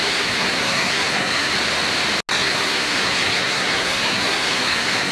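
Steady hiss of the microphone and recording noise floor, with no speech, and a momentary complete dropout of the audio about two seconds in.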